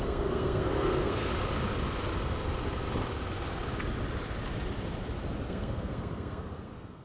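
Motorcycle on the move: steady rush of wind on the microphone over the running engine, fading out just before the end.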